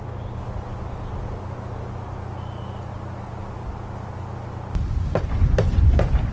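Outdoor ambience with a steady low hum. About four and a half seconds in, wind starts buffeting the microphone, and three sharp knocks come about half a second apart.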